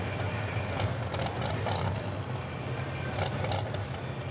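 A pro stock 4x4 pulling truck's engine idling steadily at the line, with a few short sharp clicks over it.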